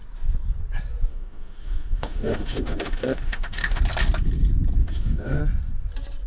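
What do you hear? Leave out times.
Low mumbled speech with rustling, scraping handling noises as a rubber coolant hose is worked onto a pipe fitting, over a steady low rumble.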